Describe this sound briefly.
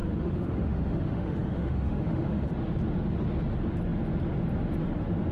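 Steady road noise of a car driving at speed, heard from inside the cabin: a continuous low rumble of tyres and engine, with occasional faint light ticks.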